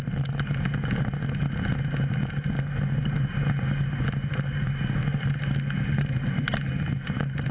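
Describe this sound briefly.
Mountain bike rolling fast along a dirt trail, heard from a camera mounted on the bike: a steady loud rumble of knobby tyres and wind, with occasional sharp clicks and rattles from the bike over bumps.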